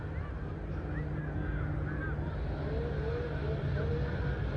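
Low, steady rumble of a jet airliner passing above the cloud, growing a little louder. Faint bird calls chirp over it.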